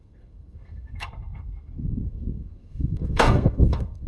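A Harley-Davidson Low Rider ST's plastic fuel-tank console panel being pried up and popping free of its mounts. There is a single click about a second in, then a loud crackling scrape near the end as the panel comes loose.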